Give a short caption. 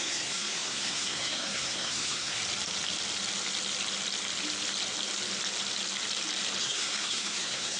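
Raw prawns sizzling in hot oil in a nonstick pan, a steady hiss.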